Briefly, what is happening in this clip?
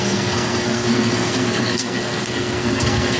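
A steady machine hum with a constant low tone, with a few faint light clicks of a metal spoon against a plastic food tub.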